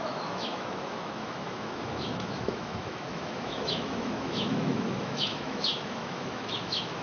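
A small bird chirping: short, high chirps repeated irregularly, about ten in all, over a steady hiss.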